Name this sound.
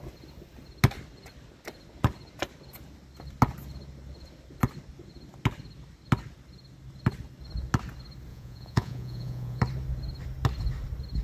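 knocks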